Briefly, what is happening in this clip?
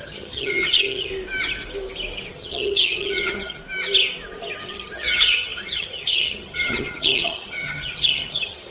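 Sparrows chirping over and over, short high chirps following one another through the whole stretch.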